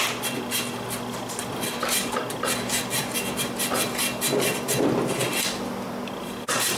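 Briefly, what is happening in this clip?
Sandpaper rubbed by hand in quick back-and-forth strokes over the Polaris RZR XP 1000 secondary clutch sheave, smoothing down roller wear left by the square pucks. The strokes come in runs with short pauses, and there are two sharp clicks.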